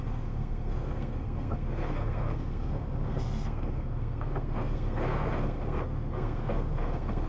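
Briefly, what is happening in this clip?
Water and soap spraying onto a car's windshield in an automatic car wash, heard from inside the car's cabin, over a steady low hum.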